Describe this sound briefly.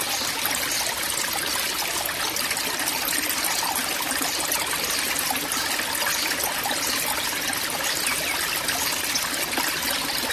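Small waterfall.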